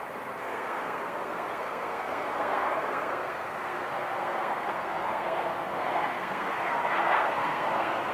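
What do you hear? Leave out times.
Airliner engine noise: a steady rushing that grows gradually louder as the aircraft passes.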